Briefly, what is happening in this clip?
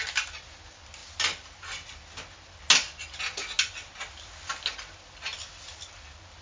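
Metal clicks, knocks and clatter of a hard drive caddy and ribbon cable being handled and fitted into a Macintosh SE's metal chassis. The knocks are irregular.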